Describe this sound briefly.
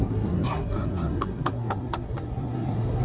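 Cab noise of a semi-truck at speed: a loud, steady low rumble of engine and road.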